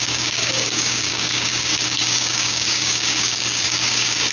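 Chicken browning in a frying pan: a steady sizzle with a few sharp crackles of spattering oil.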